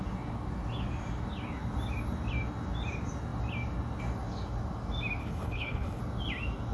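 A bird chirping faintly: a string of about ten short, high chirps that slide downward, over a low steady background hum. Near the end a brighter hiss comes in.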